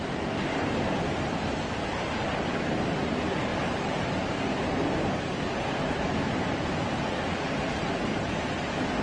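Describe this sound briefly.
Loud, steady rushing noise of a drilling rig well blowout: gas and well fluid jetting out of the well and burning up through the derrick.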